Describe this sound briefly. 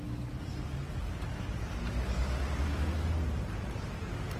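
Street traffic.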